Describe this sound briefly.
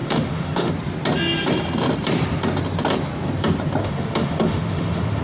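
Scattered clicks and light metallic knocks from a screwdriver working the screws that hold the window glass to the power window regulator inside a car door, over a steady low hum.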